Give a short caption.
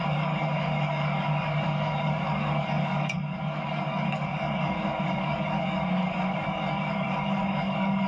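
Jet engine of a jet-powered semi truck idling steadily: a loud, even turbine whine made of several held tones over a low rumble.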